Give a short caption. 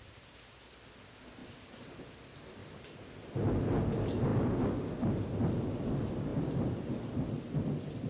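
Thunderstorm: steady rain with thunder.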